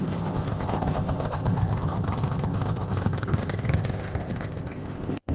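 Plymouth 'Cuda's V8 running at low revs with a steady, pulsing exhaust as the car rolls slowly past. A brief dropout near the end, then another engine's steadier, higher hum.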